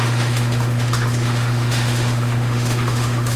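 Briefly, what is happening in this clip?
Water dripping and trickling over a steady low hum.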